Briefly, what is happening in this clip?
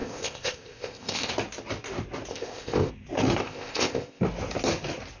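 Cardboard and packaging being handled: irregular rustling, crinkling and sharp knocks as a small cardboard accessory box is opened and its contents pulled out.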